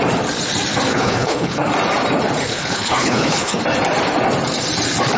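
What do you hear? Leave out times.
Automatic wire-bending machine forming steel G hooks, running with a continuous metallic clatter.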